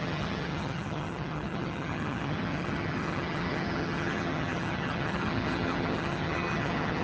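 Diesel engines of CSX freight locomotives approaching, a steady rumble whose low drone rises in pitch about two seconds in and then holds, mixed with road traffic noise.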